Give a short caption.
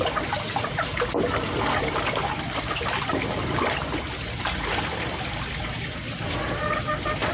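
Chickens clucking.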